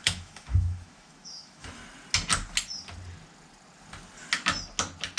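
Socket wrench ratcheting on a Fordson Major's cylinder head bolts: short runs of sharp clicks, bunched more closely near the end, with a few dull knocks of the tool on the engine early on.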